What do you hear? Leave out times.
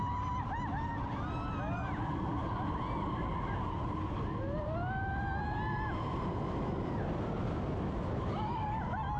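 Riders on the Big Thunder Mountain runaway mine-train roller coaster whooping and screaming in long rising and falling cries, several at once. Under them runs a steady loud rumble of the train and rushing wind.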